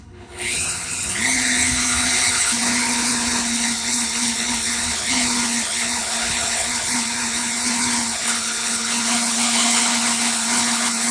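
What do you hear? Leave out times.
Motor-driven bench wheel working a steel knife blade to clean its surface.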